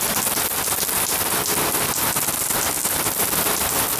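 Steady rain falling, an even hiss with many individual drops heard as sharp ticks.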